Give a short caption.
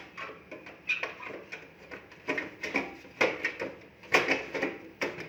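Plastic side cover of an HP LaserJet M1005 printer being pushed and snapped onto its chassis.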